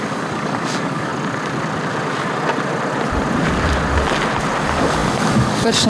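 Steady outdoor background noise, like wind, with no distinct events, growing slightly louder; a low rumble joins it about two and a half seconds in.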